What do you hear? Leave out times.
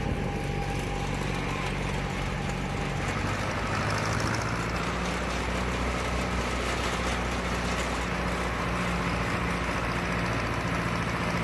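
Ford farm tractor's engine running steadily under way on the road, heard from the seat.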